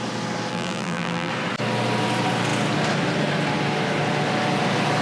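Henny Penny Velocity pressure fryer running its quick-filter cycle, with the oil dropping to the drain pan and the filter pump humming steadily. A click about one and a half seconds in, after which it runs louder.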